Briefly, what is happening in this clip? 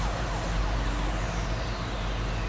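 Sport motorcycle engines running at low speed in traffic.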